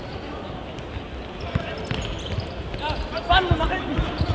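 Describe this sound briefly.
Indoor futsal match in a sports hall: the ball being kicked and bouncing on the hard hall floor in scattered knocks, with players' and spectators' shouts echoing in the hall.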